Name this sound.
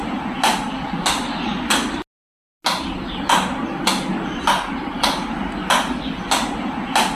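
ping-pong ball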